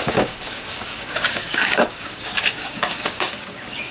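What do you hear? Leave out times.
Cardboard boxes and packaging being handled.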